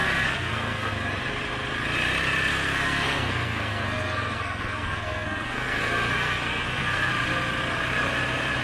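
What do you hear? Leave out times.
Suzuki King Quad 750 ATV's single-cylinder engine running steadily as it is ridden along a dirt trail.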